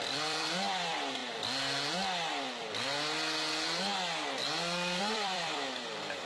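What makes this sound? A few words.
chainsaw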